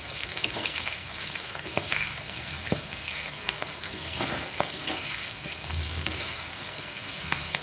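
Capsicum, onion and green chillies deep-frying in hot oil in an iron kadai, a steady sizzling hiss. A perforated metal skimmer stirs them, with scattered scrapes and clicks against the pan.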